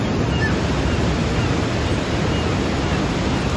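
Sea surf breaking and washing in on the beach in a steady rush, with wind buffeting the microphone.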